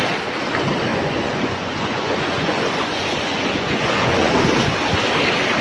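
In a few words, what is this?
wind and surf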